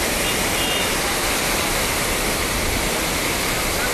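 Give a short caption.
Steady rushing of a fast-flowing, swollen river in flood, mixed with wind buffeting the microphone.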